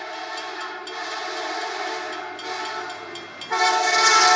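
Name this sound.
train horn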